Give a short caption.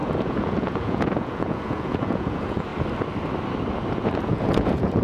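Steady road and wind noise of a moving car, heard from inside, with wind buffeting the microphone and a few faint clicks.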